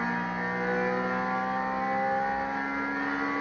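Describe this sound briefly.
Honda Civic EG race car's engine heard from the cockpit, pulling under full throttle with its pitch rising steadily.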